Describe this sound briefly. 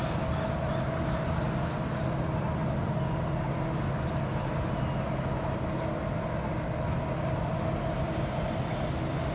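Train approaching from a distance: a steady low diesel locomotive rumble with a held humming tone over it, mixed with road traffic.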